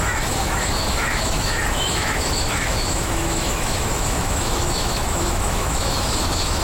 Seahorse Road, Kenia - Last day ambient
Early morning ambience at Sunset Villa porch in Seahorse Village, Kilifi, Kenya. Recorded with Zoom H5.
Coastal Kenya, Kenya, April 2021